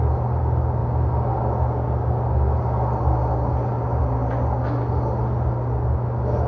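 Steady low rumble of outdoor background noise, with two faint clicks about four and a half seconds in.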